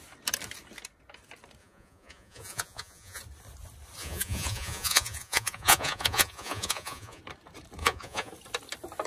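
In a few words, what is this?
aluminum tape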